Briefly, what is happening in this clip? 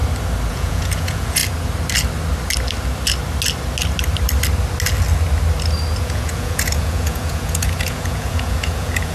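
Small die-cast toy garbage truck handled in the fingers.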